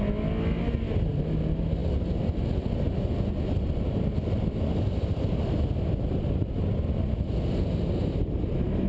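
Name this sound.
car engine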